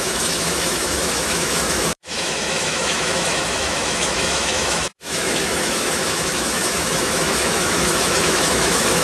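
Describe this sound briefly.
Heavy rain pouring down in a steady, even hiss.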